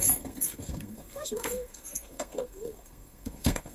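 Scattered light clicks and knocks of hand-handled treadmill parts and a bag of small hardware, with one sharper knock near the end and a couple of faint brief squeaks.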